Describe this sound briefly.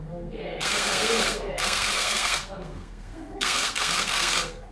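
Press photographers' cameras firing in rapid bursts of shutter clicks.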